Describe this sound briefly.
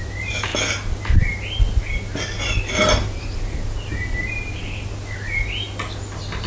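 Metal latch and bolt hardware on a wooden shed door clinking and knocking as it is undone and the door is swung open.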